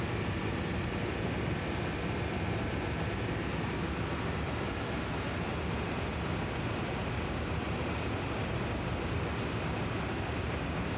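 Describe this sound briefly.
Industrial air-conditioning plant running: a steady, loud, even mechanical rush with a constant hum underneath, unchanging throughout.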